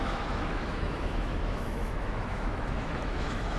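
Steady tyre and road noise of a Hyundai Ioniq 5 electric car on the move, with a low rumble and no engine sound.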